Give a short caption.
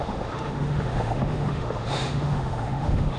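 Pedal-drive kayak under way: water washing along the hull with a low steady hum, and a few light knocks.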